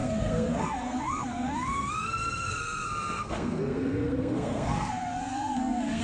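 Small drone's electric motors whining, the pitch swinging up and down with the throttle: it climbs and holds high about two seconds in, falls away sharply halfway through, then wavers in quick dips. A steady rumble of wind and propeller wash runs underneath.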